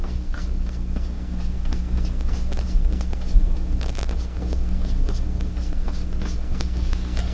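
Steady low electrical hum, with faint irregular taps and scrapes of a paintbrush dabbing acrylic paint onto a canvas.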